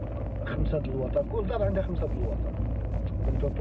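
Steady low rumble of a car driving, heard inside the cabin, with a voice talking over it.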